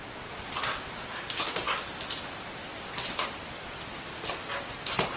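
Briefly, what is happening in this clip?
A corgi's claws clicking and skittering on a ceramic tile floor as it dashes and turns after a laser dot.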